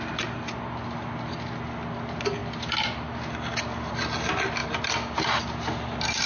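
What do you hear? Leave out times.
A thin wooden fretwork piece with a paper pattern on it scraping and rubbing against the scroll saw's table and blade as it is backed off the blade and lifted clear. The scrapes come in short bunches.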